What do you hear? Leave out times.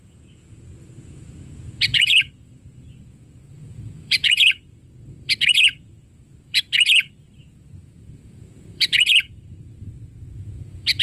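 Sooty-headed bulbul calling.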